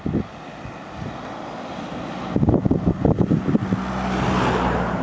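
Gusty wind buffeting the microphone in irregular low rumbles, while a car passes on the road, its engine and tyre noise swelling to a peak about four and a half seconds in and then fading.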